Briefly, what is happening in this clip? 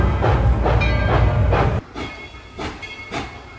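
Tweetsie Railroad No. 12 steam locomotive.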